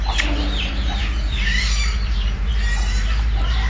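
Chickens clucking, with high, short, falling peeps of chicks, over a steady low hum; a single sharp click about half a second in.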